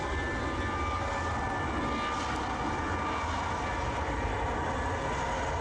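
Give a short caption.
Airbus A320 jet engines running loud as the airliner rolls along a wet runway.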